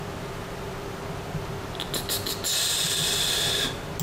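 Computer mouse clicking, a few quick clicks about two seconds in and two more near the end. Between them, a breathy hiss lasts about a second and is the loudest sound.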